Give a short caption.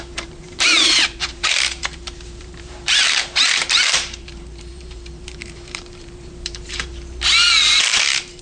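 Cordless electric ratchet run in short bursts on bolts in a Harley-Davidson Milwaukee-Eight cam chest, its motor whine rising and falling with each burst.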